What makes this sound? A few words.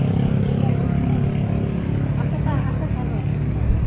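engine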